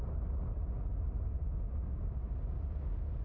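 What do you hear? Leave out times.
Deep, continuous rumble of a large explosion just after the blast, its higher part slowly dying away while the low roar holds.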